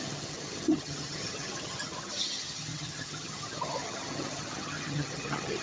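Vegetables sizzling on a hot flat steel teppanyaki griddle, a steady hiss of frying and steam. A metal spatula clacks sharply against the plate about half a second in, with a few more clacks near the end.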